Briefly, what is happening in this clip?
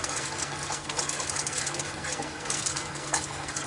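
Tube ice harvesting: clear ice cylinders clattering out of the outlet chute onto an ice pile in a stainless steel hopper. Under it runs the steady hum of the 5-ton-per-day tube ice machine.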